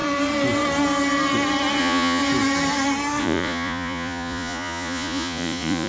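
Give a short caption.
Several radio-controlled model racing boats running at speed, their engines making overlapping pitched tones that rise and fall as the boats pass.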